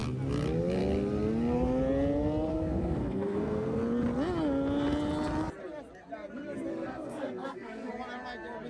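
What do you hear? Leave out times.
Motorcycle and three-wheeled motorcycle engines accelerating, their pitch climbing again and again as they rev up, with a steady low engine drone in between.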